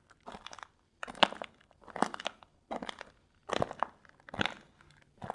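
Shoe footsteps crunching on gravel and ice in a steady walk, about eight steps, a little over one a second. Each step is a short cluster of gritty crunches.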